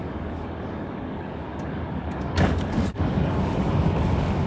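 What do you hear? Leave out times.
Road noise heard from inside a moving car on a wet, slushy road: a steady rumble of tyres and engine.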